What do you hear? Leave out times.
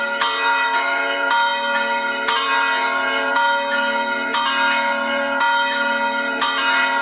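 Three bronze church bells, cast by the Felczyński foundry in Taciszów in 1987–88 with strike notes of B♭, C♯ and F♯, swinging and ringing together in full peal.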